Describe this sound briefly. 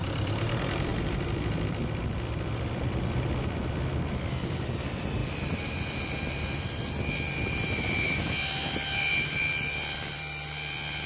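Mazda BT-50's 2.2-litre turbo diesel revved up and held at about 2,300 rpm.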